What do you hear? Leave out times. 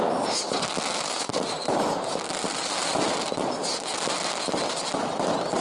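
Consumer fireworks going off in quick succession during a finale: rockets and shells bursting, with a dense, almost unbroken run of sharp bangs and crackling.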